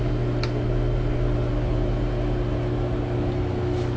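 Steady low machine hum, with a few even tones held throughout and a short click about half a second in.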